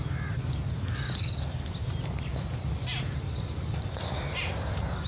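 Birds chirping: short high calls, some of them quick trills, a couple of times a second, over a faint low rumble.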